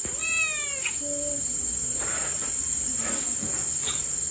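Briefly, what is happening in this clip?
Crickets chirring steadily in the night, a continuous high-pitched trill that is the loudest sound throughout. A kitten mews a few times over it.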